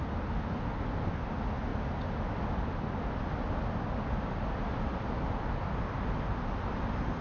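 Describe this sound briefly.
Steady city street ambience dominated by the continuous hum of road traffic, an even, unbroken noise with no distinct events standing out.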